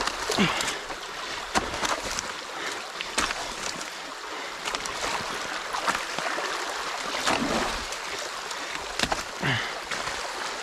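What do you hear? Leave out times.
Creek water rushing steadily through a breach in a beaver dam, with scattered splashes as dam material is pulled out by hand.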